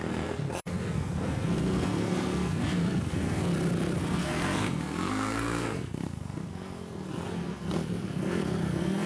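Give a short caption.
Racing ATV engines running hard on a trail, revving up and down as the riders work the throttle.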